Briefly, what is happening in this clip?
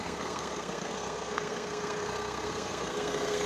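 Maruti Suzuki Ertiga's engine running at low speed as the car crawls over a loose gravel dirt track.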